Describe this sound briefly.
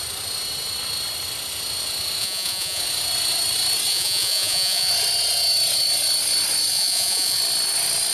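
KDS 450 electric RC helicopter in flight: a steady high-pitched whine of motor and rotor that bends up and down in pitch as it moves about.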